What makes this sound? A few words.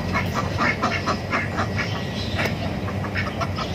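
duck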